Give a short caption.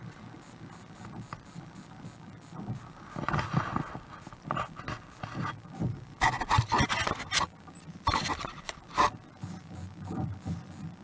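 Wind buffeting the microphone with a low, uneven rumble, and water slapping and splashing against the plastic kayak hull on a choppy sea.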